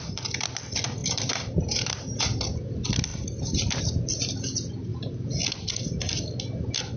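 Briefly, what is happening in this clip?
Scissors snipping through black paper, with paper rustling and handling: many short, irregular clicks and crisp snips over a steady low hum.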